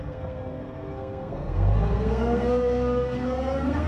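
Cat 740 articulated water truck's diesel engine revving up, its note rising steadily from about one and a half seconds in.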